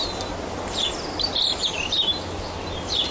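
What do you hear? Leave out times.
Natural outdoor ambience: small birds chirping in short, falling calls scattered throughout, over a low, steady background hiss.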